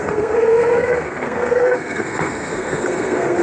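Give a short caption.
Go-kart motor running hard, heard from the driver's seat, its pitch climbing and falling as it accelerates and slows through the corners.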